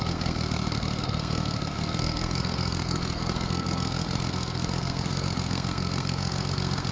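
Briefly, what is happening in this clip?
Homemade 60 cc three-cylinder model ship's diesel engine running steadily.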